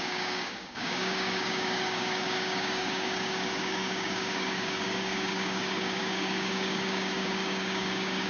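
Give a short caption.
Ninja Professional blender motor running with its single-serve cup, blending a liquid milk-and-coconut-cream mix.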